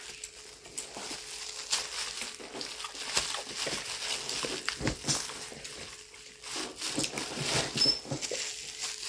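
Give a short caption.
Close-miked eating sounds: chewing and mouth smacking while eating fufu with vegetable soup by hand.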